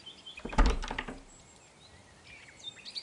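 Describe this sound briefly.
Wooden house door being unlocked and opened, with small clicks of the lock.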